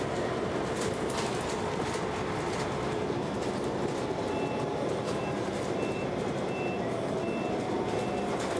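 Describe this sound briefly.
Dennis Arrow double-decker bus under way, heard from inside the cabin: its diesel engine and ZF automatic gearbox running steadily.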